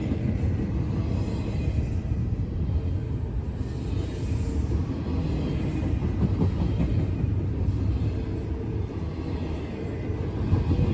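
Double-stack intermodal freight train's well cars rolling past close by: a loud, steady noise of steel wheels on the rails.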